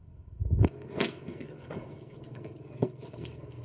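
Box cutter slitting the black plastic wrap and tape on a package, with crackling and scattered clicks, after a single sharp knock a little under a second in.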